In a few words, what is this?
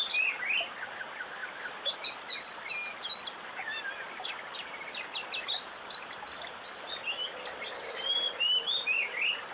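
birds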